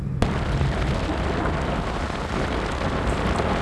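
Car driving on a dirt road: steady crackling tyre noise on loose dirt and gravel, mixed with wind rush. It replaces a quieter low engine hum in the car cabin about half a second in.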